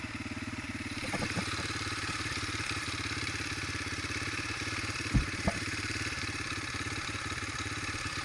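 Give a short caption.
Dirt bike engine running at a steady pitch.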